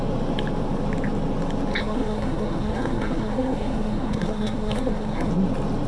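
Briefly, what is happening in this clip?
Person chewing pizza with the mouth closed and tearing at the crust by hand: scattered soft clicks and mouth sounds over steady background noise.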